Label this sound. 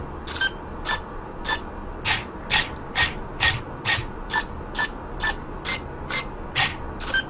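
robotic cube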